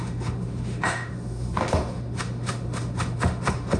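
Kitchen knife chopping maraschino cherries on a wooden cutting board: a series of irregularly spaced knife strikes on the board.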